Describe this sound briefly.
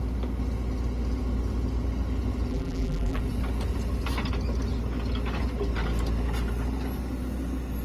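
JCB 3DX backhoe loader's diesel engine running steadily as it digs.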